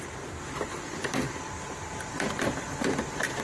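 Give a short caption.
Felt carpet liner being pulled off the underside of a 2013 Chevy Cruze trunk lid.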